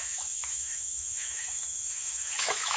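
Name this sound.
fish splash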